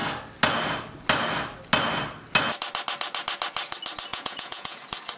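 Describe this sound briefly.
Hand hammer forging a red-hot knife tang on an anvil.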